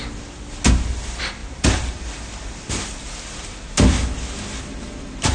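A slow, uneven series of sharp knocks, six of them roughly a second apart, the fifth the loudest.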